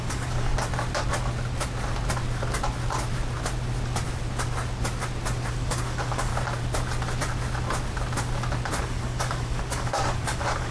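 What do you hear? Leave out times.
Plastic clicking and rattling of a Gigaminx puzzle being turned, mixed with soft catches of a juggling ball in the hand, irregular and continuous, with two sharper clicks. A steady low hum runs underneath.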